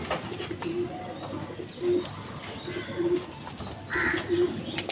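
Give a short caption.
House crows calling around a food bowl.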